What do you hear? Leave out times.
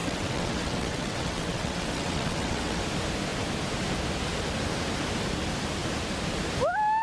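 Waterfall roaring steadily as the river pours over a rock ledge.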